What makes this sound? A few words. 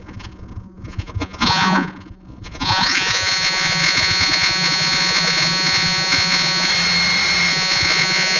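circular saw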